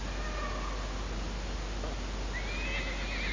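A high, quavering cry that rises and then wavers, starting about two and a half seconds in, over a steady hiss and low hum.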